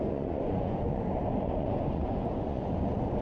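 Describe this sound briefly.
Steady rumbling noise of city traffic, mixed with wind on the microphone.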